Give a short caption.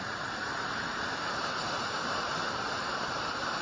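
Storm wind buffeting the microphone with a heavy low rumble.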